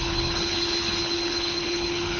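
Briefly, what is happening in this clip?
Cordless drill pre-drilling a screw hole through a roof fan's mounting flange into the van roof: after a click.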